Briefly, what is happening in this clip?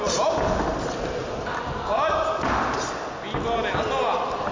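Amateur boxing bout: irregular thuds of padded gloves landing and boxers' feet on the ring canvas, with voices shouting throughout.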